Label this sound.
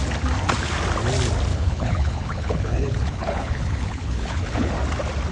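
water splashing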